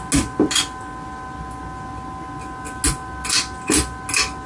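Plastic pull-chain switch of a 30-inch six-blade ceiling fan clicking as the chain is pulled: a few quick clicks soon after the start, then a run of sharp clicks about two a second from about three seconds in.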